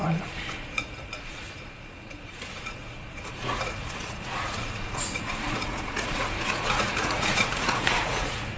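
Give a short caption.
Wire whisk stirring thick brownie batter by hand in a glass bowl.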